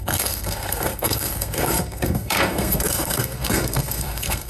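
Scissors cutting through plastic packing tape on a cardboard parcel, then the box flaps pulled open with the tape tearing and the cardboard crinkling: a run of irregular sharp crackles and rips.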